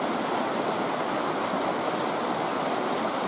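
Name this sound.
rushing water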